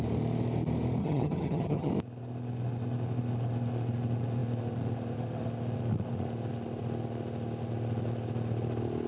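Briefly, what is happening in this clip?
Motorcycle engine running steadily at low revs, its pitch drifting up and down.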